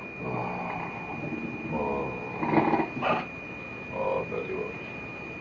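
Dog making about four short whining, grumbling vocalizations, typical of a hound fussing playfully for attention.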